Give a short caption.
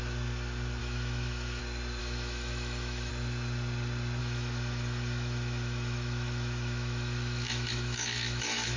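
Tecomec bench chain grinder's electric motor running with a steady hum while its wheel grinds down the depth gauges on a saw chain, one link at a time. The wheel bites the steel in short grinding bursts.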